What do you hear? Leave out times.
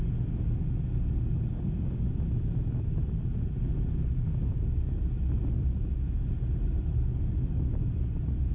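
Steady low rumble of a car driving along a highway at road speed: engine and tyre noise.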